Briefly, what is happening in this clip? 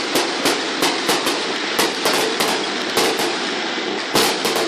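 Strings of firecrackers going off nonstop: a dense, rapid crackle of sharp pops.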